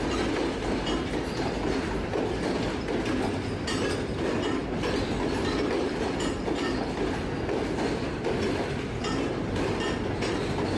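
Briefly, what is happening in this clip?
Passenger coaches of an express train rolling past, their wheels clicking and clattering over rail joints over a steady rumble.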